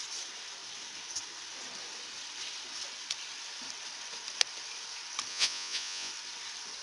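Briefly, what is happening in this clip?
Chicken pieces frying in oil with garam masala and curry leaves in a pressure-cooker pot.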